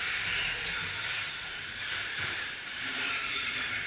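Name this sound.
RC car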